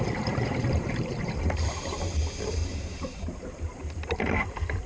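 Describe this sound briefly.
Scuba diver breathing through a regulator underwater, heard through a submerged camera.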